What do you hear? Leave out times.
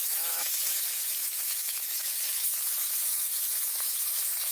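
Pieces of snakehead fish sizzling steadily in hot mustard oil in a steel kadai, as more pieces are slid in one after another.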